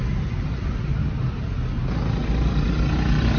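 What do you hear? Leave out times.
Car running on the road, heard from inside the cabin.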